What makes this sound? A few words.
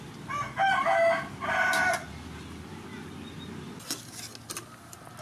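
rooster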